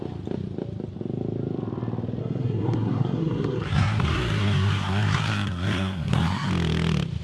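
Quad (ATV) engine running at high revs with a wavering pitch, as the stalled quad is pushed up the steep dirt climb. It is louder and fuller from about three and a half seconds in.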